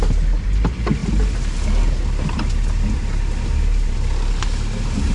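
Off-road 4x4's engine running with a steady low rumble as the vehicle crawls along a rough trail, with scattered knocks and clicks over it.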